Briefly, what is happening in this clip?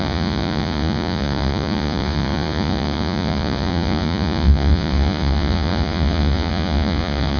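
Water rushing over a low concrete dam spillway and churning into the stream below, a steady noise of falling water, with wind buffeting the microphone.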